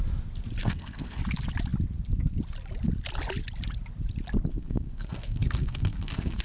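Water splashing in short, irregular strokes as a hooked spotted seatrout thrashes at the surface beside the boat and is grabbed with a lip grip, over a steady low rumble.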